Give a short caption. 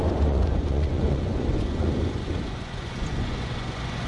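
Road traffic noise of cars moving in a slow caravan.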